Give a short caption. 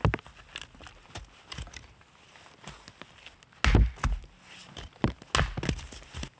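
Hatchet chopping firewood: irregular sharp thunks of the blade biting into the wood, about a dozen strokes.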